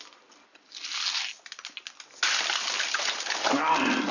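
Plastic candy wrappers and packaging crinkling and crackling as they are handled: a short burst about a second in, then a longer, louder stretch from about halfway.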